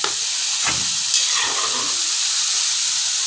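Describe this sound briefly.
Pieces of daddies dough (chin chin) deep-frying in hot oil in a metal pot: a steady sizzle, with a few short scrapes as a metal slotted spoon stirs them.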